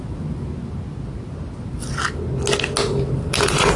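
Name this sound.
plastic sachet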